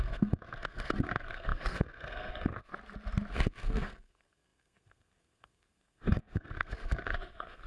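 Vizsla chewing and gnawing a carrot right up against the microphone: dense crunching, clicks and scraping. It stops for about two seconds midway, then starts again.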